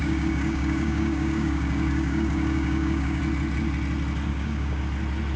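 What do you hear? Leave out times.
Yamaha four-stroke snowmobile engine idling steadily just after being started.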